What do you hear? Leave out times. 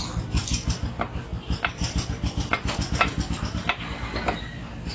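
Heavy meat cleaver chopping beef on a wooden log chopping block.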